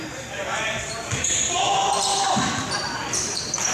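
A basketball bouncing on a hardwood gym floor, with two dribble thumps about a second and a half apart, short high squeaks between them, and spectators' voices echoing in the large gym.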